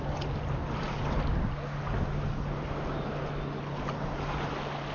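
Wind buffeting the action camera's microphone over the wash of small surf waves, with kayak paddle blades dipping and splashing. A steady low hum runs underneath.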